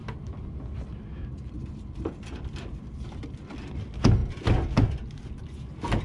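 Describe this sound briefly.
Scattered knocks and clunks of parts and tools being handled while an evaporator coil is taken out, over a steady low background noise.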